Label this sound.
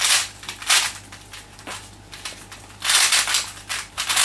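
Rubik's cube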